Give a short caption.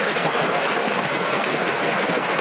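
Small mountain stream running over rocks beneath shelves of ice.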